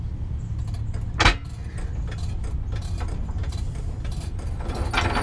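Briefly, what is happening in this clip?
Blue steel floor jack being shifted and set under a pickup's rear leaf spring.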